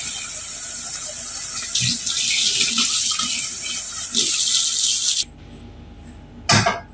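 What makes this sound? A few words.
water tap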